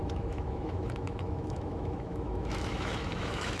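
Steady low mechanical hum throughout, with a rustle of leafy greens being pushed against a wire rabbit cage in the last second or so.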